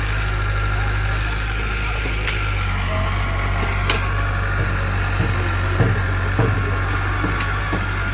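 Small crawler bulldozer's diesel engine running steadily with a low hum, with a few sharp knocks and clunks over it from about two seconds in.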